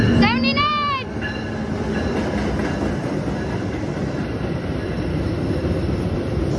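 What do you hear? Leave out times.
Metra commuter train of stainless bilevel coaches rolling past along the platform, a loud continuous rumble.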